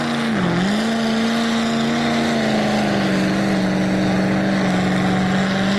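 Lifted 4x4 truck's engine held at high revs as it churns through a deep mud pit. The pitch dips sharply and recovers about half a second in, then holds nearly steady.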